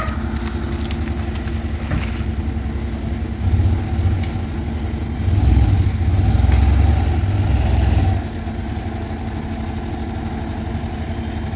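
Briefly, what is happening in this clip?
Volkswagen Kombi van's engine running at low speed as the van is manoeuvred over dirt ground, with several louder surges of revving.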